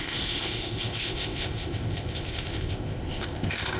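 Dry seasoning mix poured and shaken from a paper packet onto raw chicken breasts in a crockpot: a faint, soft pattering hiss, strongest in the first second or so, with a few small clicks near the end.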